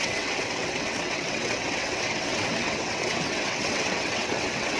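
Steady splashing and churning of water as an elephant sweeps her trunk back and forth through a bathing tank.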